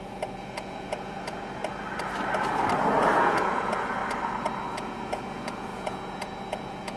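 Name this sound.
turn signal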